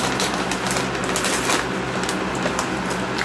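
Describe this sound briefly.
Crinkly plastic snack bags of Xtra Hot Cheetos rustling and crackling as hands dig into them, mixed with the crunch of chips being eaten.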